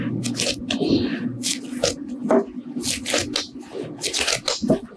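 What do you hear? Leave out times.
Hands rounding a ball of soft bread dough: a quick, irregular run of pats and slaps of palms on the dough, with skin rubbing over its surface as it is cupped and turned.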